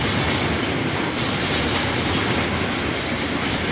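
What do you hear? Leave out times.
Freight train of tank wagons rolling past, the wheels clattering over rail joints.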